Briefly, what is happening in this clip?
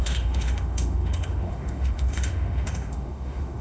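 Irregular small metallic clicks and ticks of an Allen key working the bolts in the aluminium extrusion frame of a D12/500 3D printer, over a low steady hum.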